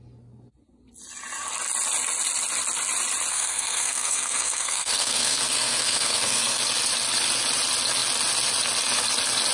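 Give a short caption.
Marinated chicken pieces sizzling loudly in hot oil in a frying pan, in several stretches that start and stop abruptly.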